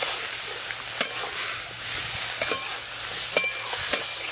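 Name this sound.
frying pan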